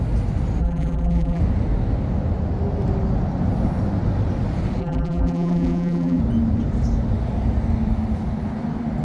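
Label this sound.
road traffic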